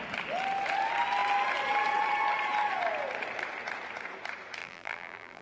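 A sparse audience applauding and fading away steadily. About half a second in, one long high held call from a spectator rises over the clapping and then falls away.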